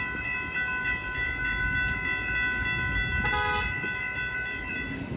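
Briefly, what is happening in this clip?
Railroad crossing warning bells ringing continuously at a crossing held active with no train present, a sensor fault keeping the signals on.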